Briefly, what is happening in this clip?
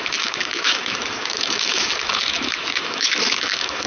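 Close, irregular rustling and crackling: many small sharp crackles of handling or brushing noise, with no steady tone.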